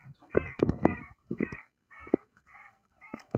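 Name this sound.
bird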